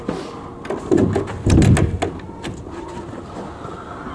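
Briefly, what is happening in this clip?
The sliding end door of a polytunnel being pushed along and shut.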